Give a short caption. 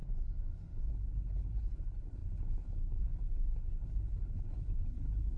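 Car driving slowly, a steady low rumble of engine and road noise as heard from inside the vehicle.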